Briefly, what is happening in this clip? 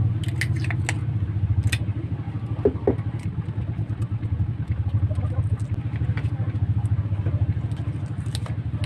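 Paper card and cardboard gift box being handled: light clicks and taps of card against the box.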